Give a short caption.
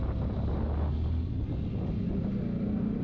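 Yamaha motorcycle engine running while being ridden at low speed, its pitch shifting in steps, with wind rushing over the microphone.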